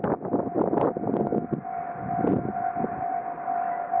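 Railway level crossing warning bell ringing, a steady ringing tone, as a train approaches. The first couple of seconds are mixed with clattering noise, which fades about two seconds in, leaving the bell clear.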